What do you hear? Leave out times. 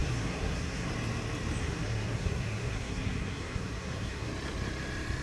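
Car driving along a dirt road: steady engine and tyre rumble.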